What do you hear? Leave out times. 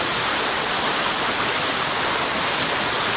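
A rocky mountain creek rushing steadily over a riffle of boulders, a continuous even water noise with no breaks.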